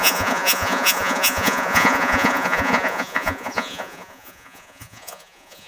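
Usha single-cylinder diesel engine turning over by hand with a regular knock about two and a half times a second, then running down to a stop about three and a half seconds in without catching: the starting problem. Faint metallic clicks of a spanner on the injector nozzle follow near the end.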